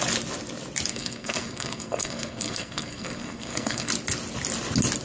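Small hands squishing and poking gel-glue slime in a glass bowl: faint irregular wet squelches and small clicks, with one sharper click near the end.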